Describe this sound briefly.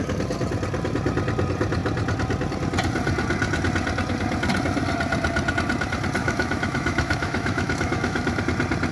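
Diesel engine of a two-wheel walking tractor running steadily with a fast, even chugging beat.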